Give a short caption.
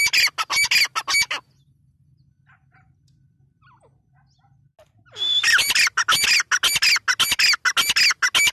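Grey francolin (teetar) calling.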